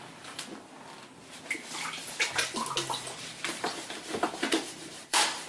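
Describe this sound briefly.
Light knocks, clicks and rustles of things being handled at an open refrigerator.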